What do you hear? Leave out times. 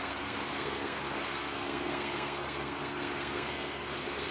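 Several BAE Hawk T1 jet trainers taxiing. Their Rolls-Royce Turbomeca Adour turbofans run at taxi power with a steady high whine over an even rush.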